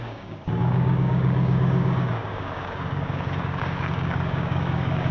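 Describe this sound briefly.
Ram pickup truck's engine running at low revs through its dual exhaust as the truck rolls slowly.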